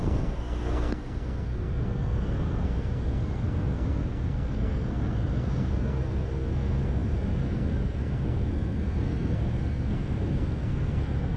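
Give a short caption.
Motorcycle engine running at a steady road speed with wind noise, its pitch drifting slightly as speed changes.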